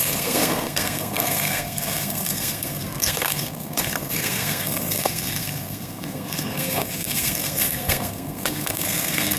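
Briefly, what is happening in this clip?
Wet, gritty red dirt being squeezed and crumbled by hand in muddy water: a steady grainy squelch and crunch, with sharp cracks now and then as lumps break apart.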